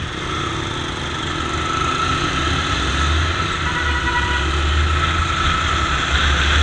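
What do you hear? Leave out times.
Motorcycle engine running as heard from the moving bike, with wind noise on the microphone.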